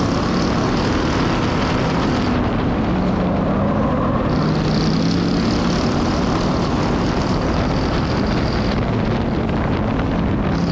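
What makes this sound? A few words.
race car engine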